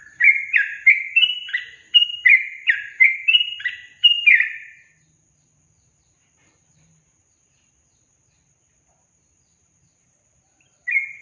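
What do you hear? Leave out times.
Yellow-vented bulbul (trucukan) singing.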